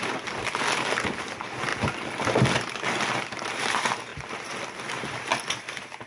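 Rummaging through a storage tote of papers and Ziploc bags: irregular rustling and small clacks of items being moved, with one louder knock about two and a half seconds in.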